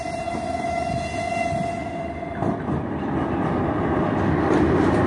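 3ES5K 'Ermak' electric locomotive sounding its horn in one steady blast of about three seconds. After it stops, the rumble of the locomotive and its freight train grows louder as it approaches.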